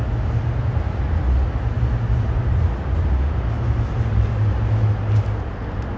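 Steady road traffic noise from passing cars: a continuous hiss over an uneven low rumble, easing slightly near the end.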